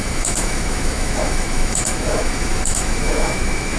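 Computer mouse button clicked three times, each a sharp little double tick, spaced about a second apart.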